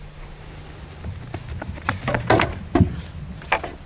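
A pole vaulter's short run-up: quick footsteps on the runway, coming faster, then a loud sharp clack about two and a half seconds in as the pole is planted in the box. A few softer knocks follow as she takes off and swings up on the pole.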